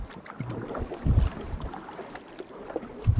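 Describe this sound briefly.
Kayak paddle strokes dipping and splashing in slow river water.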